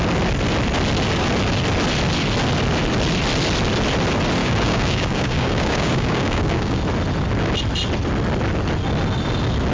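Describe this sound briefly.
Steady rush of wind buffeting the microphone of a moving motorbike, with road and traffic noise under it.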